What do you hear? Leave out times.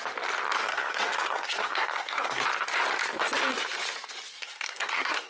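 Cardboard dog-treat advent calendar being pushed and torn open by hand, its perforated door tearing and the thin plastic treat tray inside crinkling in a quick run of crackles.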